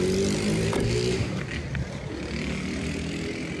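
A passing motor vehicle's engine, its pitch sliding slightly in the first second or so before it fades into a steady street hum. There is one sharp click about a second in.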